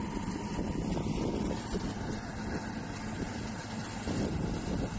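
Combine harvester running steadily as it cuts wheat, a constant engine drone, with wind buffeting the microphone.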